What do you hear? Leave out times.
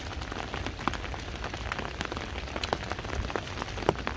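Steady rain falling, with many individual drops ticking sharply on an umbrella overhead.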